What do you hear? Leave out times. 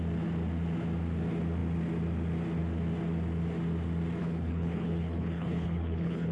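Propeller airliner heard from inside the cabin in level flight.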